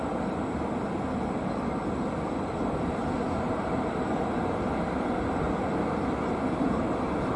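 Siemens ES 64 F4 (Class 189) electric locomotive hauling a freight train toward the platform: a steady rumble of the train on the track that grows slightly louder as it approaches.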